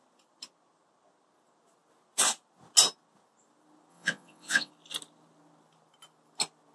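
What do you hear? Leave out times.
Knife cutting a lime on a plastic cutting board.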